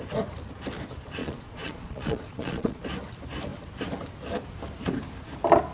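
Ratchet on a long socket extension clicking in short, irregular strokes as the engine mount bolts are tightened, with one louder metallic clank near the end.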